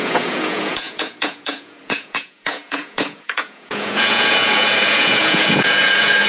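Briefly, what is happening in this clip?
Workshop sounds: a run of sharp knocks.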